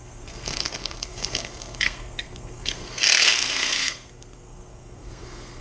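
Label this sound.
impact driver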